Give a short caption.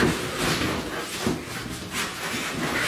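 Two dogs play-fighting on a bed: an irregular jumble of thumps and scuffling.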